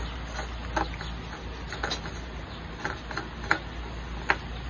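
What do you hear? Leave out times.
A cat eating dry kibble from a ceramic plate: a handful of separate sharp crunches and clicks.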